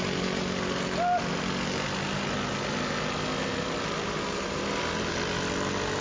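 Steady engine drone of vehicles climbing a steep hairpin under load, the nearest a Mitsubishi L300 pickup with a box truck behind it. A brief shout comes about one and a half seconds in, and a sharp click near the end.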